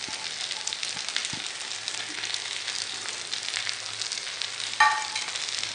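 Chicken tikka leg pieces frying in their masala and oil on a hot tawa griddle, a steady fine sizzle and crackle. About four and a half seconds in, one brief loud note cuts through.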